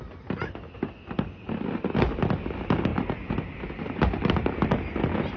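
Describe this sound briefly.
Fireworks display.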